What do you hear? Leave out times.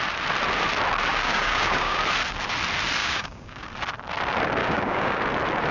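Wind rushing over a hang glider in flight, buffeting the microphone of a wing-mounted camera.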